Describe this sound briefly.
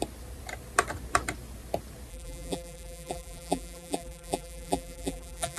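Plastic stylus tip tapping and clicking on a tablet's glass screen while drawing.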